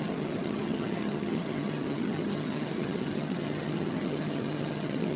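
Steady cabin noise inside a Boeing 737-800 on approach: the CFM56 jet engines and the rush of air past the fuselage make an even, low drone that does not change.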